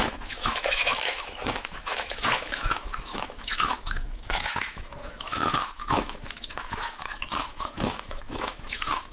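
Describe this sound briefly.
Close-up biting and chewing of frozen ice and scraped-off freezer frost: a dense, continuous run of crisp crunches and cracks.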